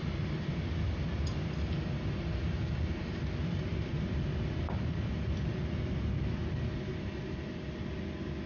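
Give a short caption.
A steady low mechanical rumble, with a few light clicks and a short clink of stainless steel rods being handled in a grill-grate frame.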